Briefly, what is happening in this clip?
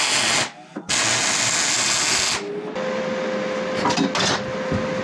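Arc welding on steel roll-cage tubing.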